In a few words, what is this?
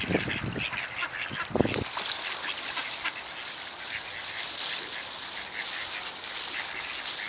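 duck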